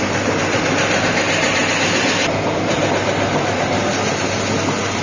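Steady running of workshop machinery in a brass press shop, the motor and flywheel of a mechanical power press turning without striking: a constant low hum under a hiss. The sound changes abruptly about two and a half seconds in.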